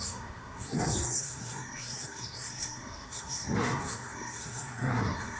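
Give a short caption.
Birds chirping continuously in high, busy calls.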